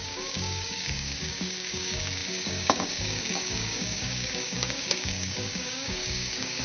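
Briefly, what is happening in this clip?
Spinach and diced vegetables sautéing in a frying pan: a steady sizzle as fresh spinach wilts in the hot oil.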